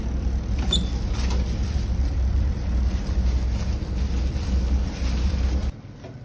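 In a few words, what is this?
rumble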